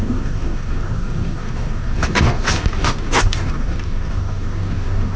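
Steady low hum of an idling boat engine, with a few sharp knocks and clatters in the middle.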